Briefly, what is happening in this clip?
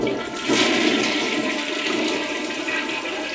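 A toilet flushing.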